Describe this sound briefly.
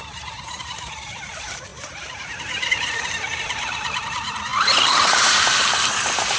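Axial SCX10 RC crawler's electric motor and geartrain whining as the truck drives, the high whine coming and going with the throttle in several spells with short pauses.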